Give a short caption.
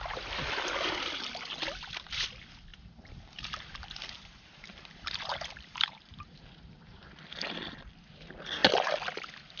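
Irregular splashing and sloshing of shallow muddy water as hands and a woven bamboo basket scoop and stir through it.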